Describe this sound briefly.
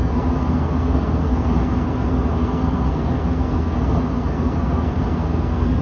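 Mazda Miata's four-cylinder engine running steadily at cruising speed, mixed with wind and road noise in the open cockpit with the top down.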